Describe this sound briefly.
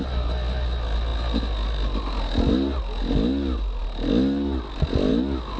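Yamaha YZ250X two-stroke dirt bike engine revving up and down again and again as the throttle is worked.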